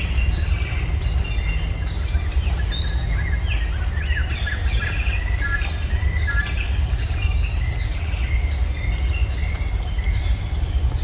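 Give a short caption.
Forest ambience: insects buzzing steadily and birds chirping over a steady low rumble.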